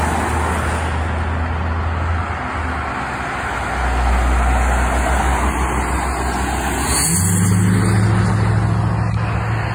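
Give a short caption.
Road traffic on a highway: a steady engine hum close by.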